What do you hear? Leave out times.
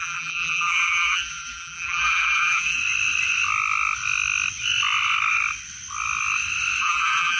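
A chorus of frogs calling on a summer night.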